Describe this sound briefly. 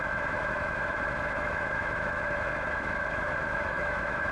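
A steady hum with a hiss, holding a few unchanging tones.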